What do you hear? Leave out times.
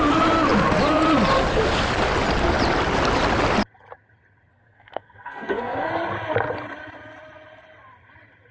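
UDI005 RC speed boat's brushless motor whining over loud wind and water noise.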